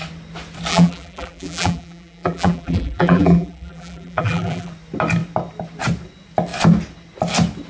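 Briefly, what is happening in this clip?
A kitchen knife chopping iceberg lettuce on a wooden chopping board.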